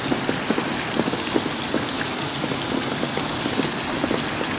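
Steady rain falling, with many scattered drops ticking close by.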